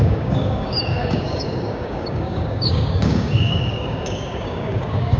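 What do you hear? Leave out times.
Indoor volleyball play in an echoing sports hall: a few sharp ball hits and short high sneaker squeaks on the wooden court, over a steady din of players' voices.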